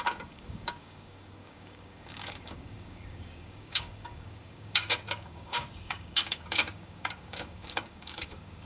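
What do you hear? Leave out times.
Socket ratchet clicking in quick irregular bursts as the nuts on the U-bolts of a bumper-mounted hitch receiver are run down and tightened.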